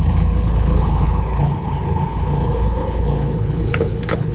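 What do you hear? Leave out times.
XL Pro floor machine running steadily as its pad scrubs the carpet, a low motor hum.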